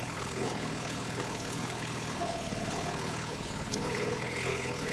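Bobcat 743 skid-steer loader's diesel engine running at steady revs while its stump bucket works at a large stump.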